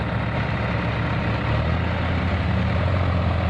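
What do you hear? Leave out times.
Two tractors' diesel engines running under load as a New Holland tractor tows a tractor stuck in deep mud out by a chain.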